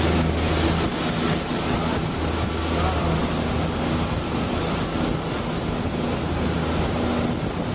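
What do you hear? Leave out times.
Boat engine running steadily under way, a constant low drone, with wind and rushing water noise over it.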